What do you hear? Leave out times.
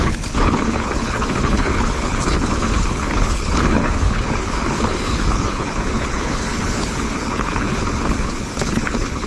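Mountain bike ridden along a dirt trail: tyres rolling over dirt and stones, with scattered clicks and knocks as the bike rattles over bumps, and a steady rush of wind on the microphone.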